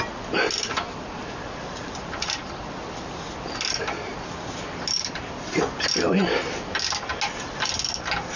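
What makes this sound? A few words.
ratchet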